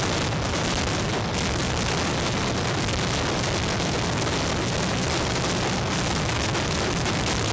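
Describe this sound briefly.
Rapid-fire fireworks barrage, the bursts coming so fast that they merge into one continuous, heavy rumble that overloads the recording.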